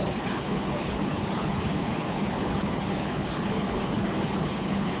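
Interior running noise of a low-floor TTC streetcar in motion: a steady rumble with a constant low hum.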